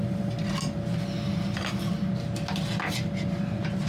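A few light clicks and taps, as of small objects being handled on a workbench, over a steady low hum.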